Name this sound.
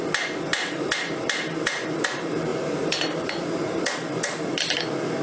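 hammer on anvil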